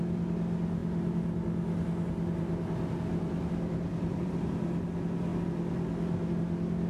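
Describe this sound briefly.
Ski boat engine running steadily at towing speed over wind and wake noise.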